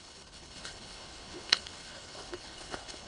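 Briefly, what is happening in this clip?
Food being stirred in a pan over a faint sizzle: irregular light clicks and scrapes of a utensil.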